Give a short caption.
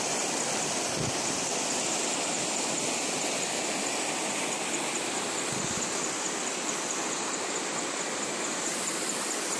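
Floodwater rushing steadily over the broken slabs and rubble of a washed-out bridge, an even, continuous rush.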